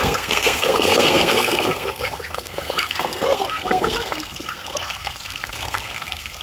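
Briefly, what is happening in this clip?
Water running and splashing in a shallow channel as domestic ducks swim and dabble, with a few short duck calls.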